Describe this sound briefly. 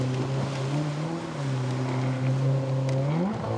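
Outboard motor of a jet-drive boat running under load, its pitch rising and falling several times as the throttle is worked through the rocks, over a steady rush of water.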